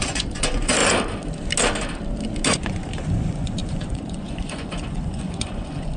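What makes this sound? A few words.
grill net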